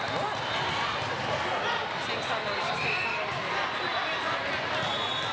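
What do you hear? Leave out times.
Steady din of a large hall full of volleyball courts: many voices chattering and calling, with balls struck and bouncing on the hard floor. Short, high referee whistle blasts cut through several times.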